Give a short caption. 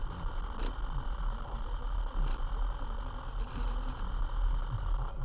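Car cabin sound while driving in heavy rain: a steady low engine and road rumble with rattles.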